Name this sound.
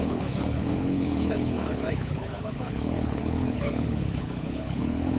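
truck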